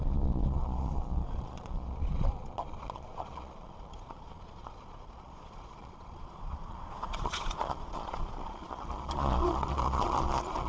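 Giant Reign mountain bike riding down a rough dirt trail: tyres grinding over dirt and stones, with rattles and sharp knocks from the bike over bumps and a low rumble of wind on the microphone. It is louder at the start and again in the second half, quieter in between.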